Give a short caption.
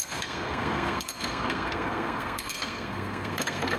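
Steel ring spanners clicking and clinking on the nut and bolt of a suspension control arm's eccentric adjuster as the nut is tightened, in short irregular clicks.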